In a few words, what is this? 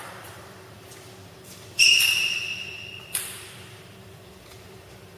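ping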